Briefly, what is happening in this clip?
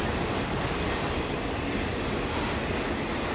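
Freight train of auto rack cars rolling past, a steady rumble of steel wheels on the rails.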